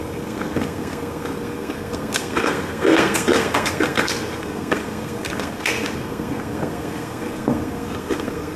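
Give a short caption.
A person chewing a mouthful of pork sisig close to the microphone.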